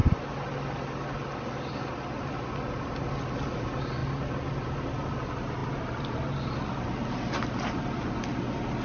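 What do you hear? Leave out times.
A steady low mechanical hum throughout.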